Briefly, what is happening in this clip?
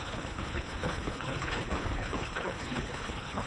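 Heavy hail pelting a wooden deck and its railing: a dense, steady clatter of many hailstone hits mixed with rain, with sharper individual impacts all through.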